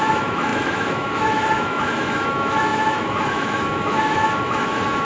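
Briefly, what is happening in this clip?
NoCai UV flatbed printer running a print pass, its print head carriage sweeping back and forth. There is a steady whine over fan noise.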